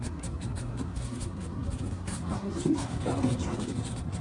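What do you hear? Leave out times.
Felt-tip marker writing on a flip-chart pad: a faint run of short, quick strokes.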